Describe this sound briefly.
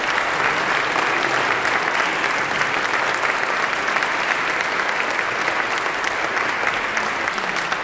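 Audience applause.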